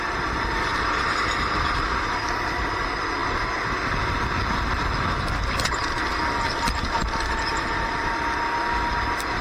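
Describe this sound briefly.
Racing kart engine running hard at speed, with wind rush on the onboard microphone; its pitch climbs slowly as the kart accelerates along the track.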